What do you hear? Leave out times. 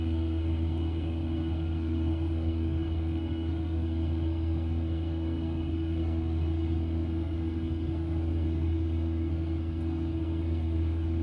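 Cabin noise of a Boeing 737-700 in flight, heard from a window seat beside the wing: the CFM56-7B turbofans and the airflow make a steady deep drone with a constant hum.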